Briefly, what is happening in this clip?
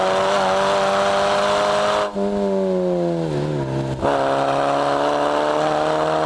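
Lotus Elise S1 111S's 1.8-litre four-cylinder engine pulling hard, heard from the open cockpit: the revs climb slowly under throttle.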